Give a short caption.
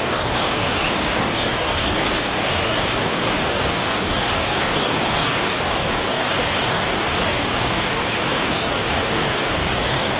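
Steady outdoor nature ambience: an even rushing hiss with faint, high bird chirps now and then.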